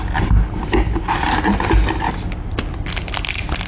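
Foil booster-pack wrapper crinkling and crackling as it is handled, a quick irregular run of rustles and clicks, with a couple of soft thumps on the table.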